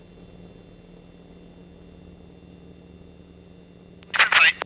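Steady low drone of the T-28 Trojan's engine heard through the cockpit intercom, with a brief radio call cutting in about four seconds in.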